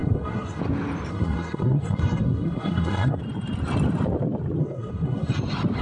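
Road traffic noise heard from a moving vehicle: a steady rumble of engines and tyres. Near the end, a vehicle horn starts sounding one steady, multi-tone note.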